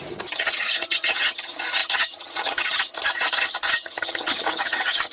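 Cordless DeWalt drill/driver driving wood screws down into a plywood subfloor patch: an irregular run of quick clicks and metallic clatter.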